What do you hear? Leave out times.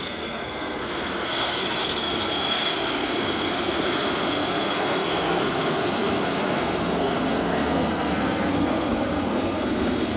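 McDonnell Douglas MD-80/83 airliner on landing approach.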